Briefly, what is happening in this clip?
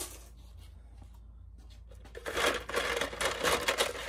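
Small wet stones clicking and clattering against each other and a plastic canister.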